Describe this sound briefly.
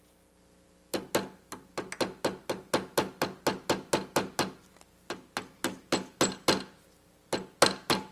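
Ratchet wrench clicking as it drives a band-clamp tightening tool, cinching a metal clamp on a CV axle boot.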